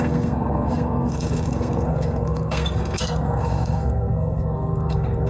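Metal charcoal chimney starter being picked up and set down on a steel tray, with light metal clinks and scrapes and one sharper knock about three seconds in.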